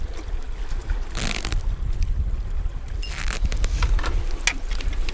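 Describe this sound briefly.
Wind buffeting the camera microphone, a steady low rumble.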